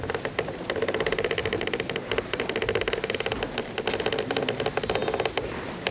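Audience applauding with dense clapping, thinning to a few scattered claps near the end.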